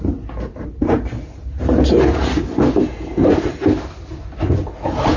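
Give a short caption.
Rigid cardboard gift box being opened and its contents handled: a string of short scrapes, rustles and light knocks at uneven spacing.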